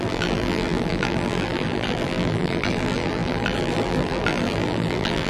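Kohlu oil-press machines running: a steady mechanical clatter, with a sharp click repeating a little more than once a second.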